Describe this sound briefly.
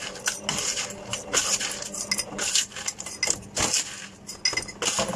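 Metal teaspoon scooping and scraping through dry, gritty stony potting mix in a plastic tray, with irregular clinks and rattles of small stones against the spoon.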